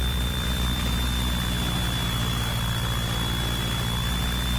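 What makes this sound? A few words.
aircraft engine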